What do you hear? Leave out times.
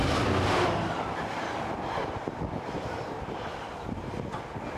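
Container freight train passing at speed.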